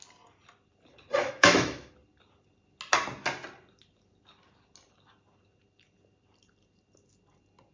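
Eating a cooked crab by hand: two loud bursts of crunching and crackling, about a second in and again about three seconds in, then only faint clicks of shell and chewing.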